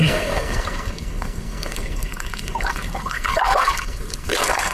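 Shallow creek water trickling and splashing around a Murray cod and a gloved hand held at the surface as the fish is released, with a few louder sloshes near the end.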